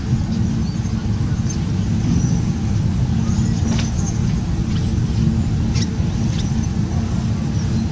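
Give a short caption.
A steady low mechanical hum and rumble, with a few short, faint high chirps over it.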